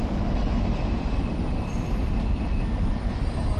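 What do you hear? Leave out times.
Freight train of intermodal container wagons rolling past: a steady rumble of wheels on rail.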